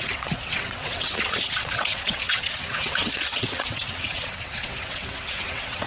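Footsteps on a muddy forest footpath and the rustle of grass and leaves brushed in passing, in many small irregular clicks. Under them runs a steady high-pitched insect drone.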